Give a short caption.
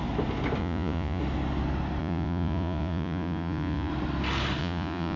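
Volvo ECR88D compact excavator at work, its Volvo D2.6H diesel engine running steadily with small shifts in pitch. Five or so short, sharp sounds from the machine are scattered through it.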